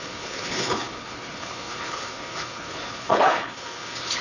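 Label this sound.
sanding block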